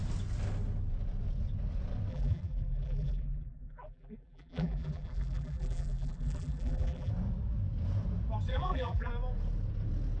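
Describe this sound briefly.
Diesel engine of an old Mercedes truck started after glow-plug preheating, heard from inside the cab.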